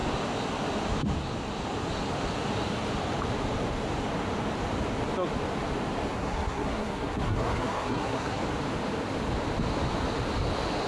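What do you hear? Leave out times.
Wind buffeting the microphone over the steady rush of flowing stream water.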